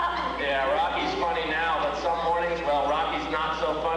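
People talking, the words not clear enough to make out, over a steady low hum.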